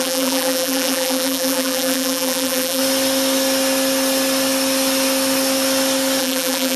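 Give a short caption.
CNC milling machine cutting C45 steel with an ISCAR Chatter Free D12 end mill at a 24 mm depth of cut.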